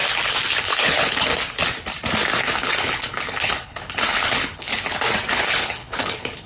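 A thin plastic wrapper crinkling as it is torn open and peeled off a frozen fruit sorbet. The crackling is loudest about half a second in and dies away near the end.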